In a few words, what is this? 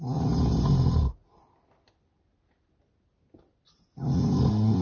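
snoring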